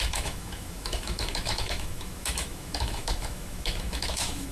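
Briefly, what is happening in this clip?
Computer keyboard typing: irregular keystroke clicks as a search query is typed.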